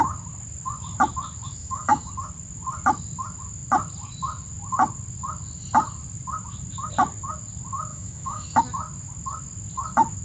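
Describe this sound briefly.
White-breasted waterhen calls.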